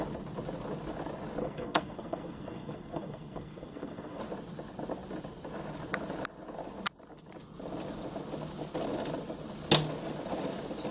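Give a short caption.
Hail and heavy rain drumming on window glass and the sill in a dense, rapid clatter, with sharp knocks from single hailstones scattered through it.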